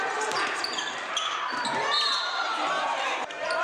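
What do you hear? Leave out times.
Basketball being dribbled on a gym's hardwood floor, with the voices of players and spectators over it, echoing in a large hall.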